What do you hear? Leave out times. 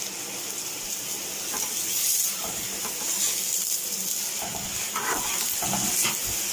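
Stuffed paratha sizzling on a hot pan over a gas flame, a steady frying hiss, with a few short scrapes and taps of a metal spatula against the pan as the paratha is lifted and turned over.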